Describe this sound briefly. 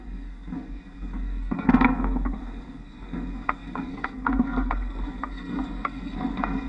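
Trolleybus running under overhead wires, heard from the roof: a steady rumble of travel and wind on the microphone, with many sharp clicks and knocks as the trolley pole shoes slide along the wires and over their hangers.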